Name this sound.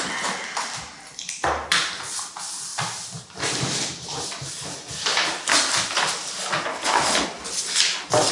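paper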